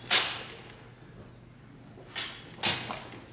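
Steel training longswords clashing in a sparring bout: two sharp, ringing blade strikes half a second apart, then a pause of about two seconds, then two more strikes.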